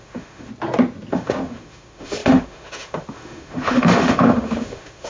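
A string of irregular metal clunks and knocks, roughly one a second, as heavy steel engine parts are handled and set down on a steel workbench.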